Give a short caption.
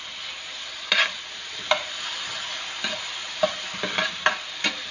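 Chopped ginger, garlic and onion sizzling in hot oil in a metal pan while a spatula stirs them, with irregular sharp clacks and scrapes of the spatula against the pan. The sizzle slowly dies down.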